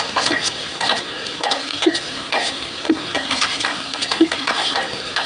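Browned onion, chilli and garlic sizzling in hot oil in a cooking pot, with a spoon scraping and knocking against the pot in irregular strokes as the mixture is stirred.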